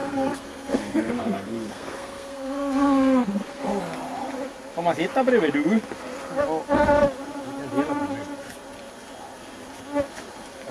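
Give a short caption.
Flying insects buzzing close by, in several passes whose pitch rises and falls as they come near and move off, with a few sharp clicks in between.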